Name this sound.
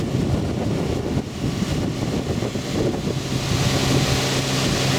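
wind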